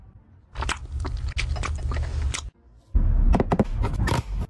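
Two bursts of crackling and crunching from hands handling food and its thin plastic packaging, starting about a second in and again past the three-second mark.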